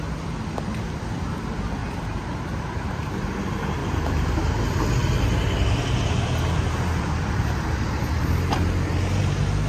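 Road traffic: cars passing on the street beside the footpath, with a vehicle's low engine and tyre rumble growing louder from about three seconds in and easing off near the end.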